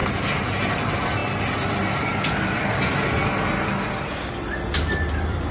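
Steady low machine hum with a few sharp clicks scattered through it; the hum swells a little about four and a half seconds in.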